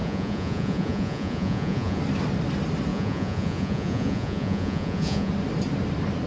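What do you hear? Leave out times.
Steady low rumble of a commercial kitchen's exhaust hood and lit gas range burners, with a few light clinks of tongs and pans.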